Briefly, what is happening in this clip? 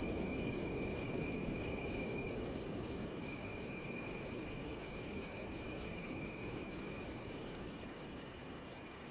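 Crickets trilling steadily in a continuous high chorus.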